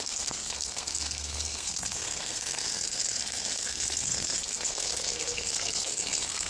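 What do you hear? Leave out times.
Aloo methi chicken curry simmering in a pan, a steady bubbling sizzle with a few louder pops.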